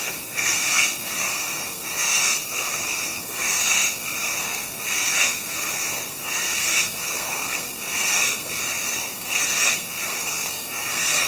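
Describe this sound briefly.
Hand saw cutting through a large maple log.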